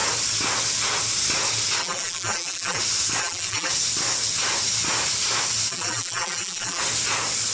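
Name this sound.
steam locomotive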